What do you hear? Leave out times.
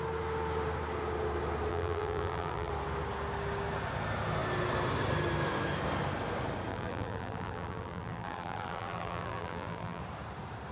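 Heavy semi-trailer trucks and other motorway traffic passing by, tyre and engine noise swelling and fading several times.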